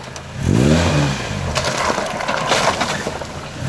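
Suzuki off-road 4x4's engine revving under load as it crawls up a rutted dirt slope. The engine climbs in pitch about half a second in and falls away a second later, then rises again near the end, with scattered clicks and knocks throughout.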